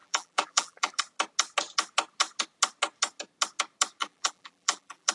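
Small tactile push-button on a BFT Kustos gate control board clicked over and over in a rapid, even run, about five clicks a second, as the programming menu is scrolled through.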